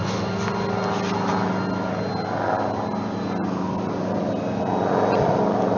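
Electric RC warbird (FMS 1700 mm Corsair) flying overhead: a steady, faint drone of its brushless motor and propeller, growing a little louder near the end.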